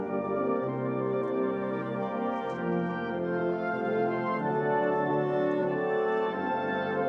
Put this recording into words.
A marching band accompanies the changing of the Royal guard at Amalienborg palace in Copenhagen. Tascam DR-100 with built in uni mics.